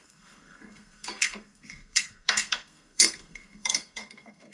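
Scattered sharp metallic clicks and clinks from bicycle chain and drivetrain parts being worked on by hand. Near the end a rapid, even ratcheting begins.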